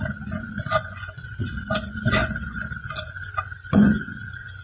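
Chopped garlic frying gently in oil in a nonstick pan, making faint, irregular crackles and small pops, with a single knock about three and a half seconds in.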